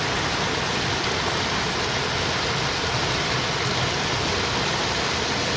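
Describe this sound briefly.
Steady, even hiss with nothing standing out of it and no change in level.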